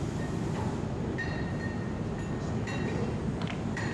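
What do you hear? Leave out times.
Steady rumbling background noise, with a few short metallic pings and clicks as parts of a thin etched metal sheet are bent and worked free by hand.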